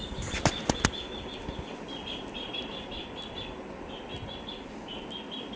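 An eggshell tapped three times in quick succession against the rim of a nonstick pan to crack it, and the egg poured into the masala gravy. A high chirping repeats in short runs throughout.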